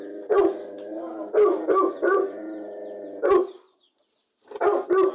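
Caged dogs barking: a run of sharp barks, about two a second at times, over a long, steady, drawn-out cry. The sound cuts out for under a second about three and a half seconds in, then the barking and crying resume loudly.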